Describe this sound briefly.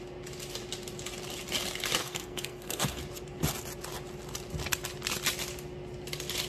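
Clear plastic treat bags crinkling and rustling in irregular bursts as pieces of butter bar are packed into them, with a steady low hum underneath.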